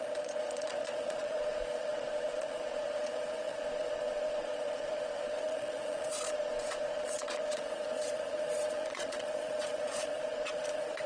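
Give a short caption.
Scattered light clicks and taps of small screws and metal heater panels being handled and fitted, over a steady hum.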